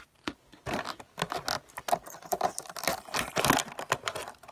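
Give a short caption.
A cardboard toy box with a clear plastic window being handled and opened: irregular crinkling, clicking and scraping of plastic and cardboard.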